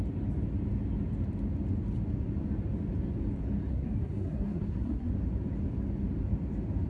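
Steady cabin noise inside an Airbus A320-200 airliner: a low, even rumble of engines and airflow with a faint steady hum, unchanging throughout.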